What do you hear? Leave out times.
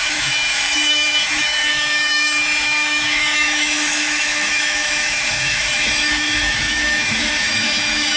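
CNC wood lathe with a high-speed cutting spindle, running and engraving a square wood blank. A steady high-pitched whine sits over the hiss of the bit cutting the wood.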